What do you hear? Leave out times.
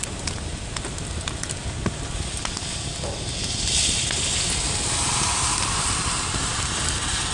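Wood fire burning on a bed of coals, crackling with scattered sharp pops.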